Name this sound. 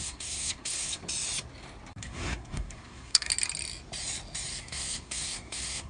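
spray can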